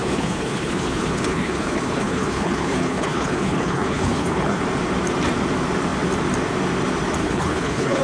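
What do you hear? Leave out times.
Fire apparatus engines running steadily at a crash scene: a constant low drone with no change in pitch.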